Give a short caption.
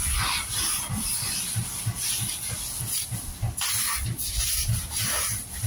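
Long-handled floor scrubber scraping in irregular strokes across a wet stone step.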